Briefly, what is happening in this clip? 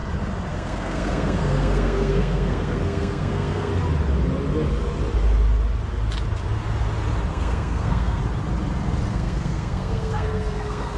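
Road traffic passing close by.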